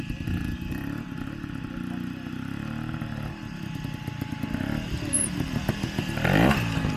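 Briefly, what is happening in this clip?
Trials motorcycle engine running at low speed with short throttle blips as the bike climbs over rocks.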